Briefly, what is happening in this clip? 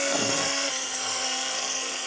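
Electric hand mixer running steadily at speed, its beaters whirring through thick cake batter.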